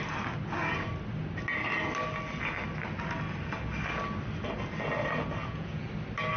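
A magnetic pickup wand scraping across a drill press's metal table, picking up metal shavings, with a few sharp metallic clinks as it knocks against the table.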